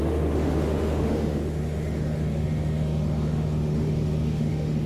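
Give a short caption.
Light aircraft's engine and propeller droning steadily, heard from inside the cabin: a low hum under a broad rushing noise.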